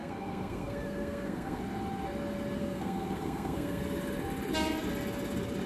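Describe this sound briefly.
KRL Commuterline electric train pulling out of the platform, its motors whining up in pitch as it gathers speed.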